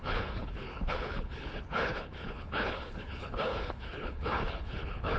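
A runner's heavy, rhythmic breathing close to the microphone, panting in and out, with a strong breath a little more than once a second and softer ones between.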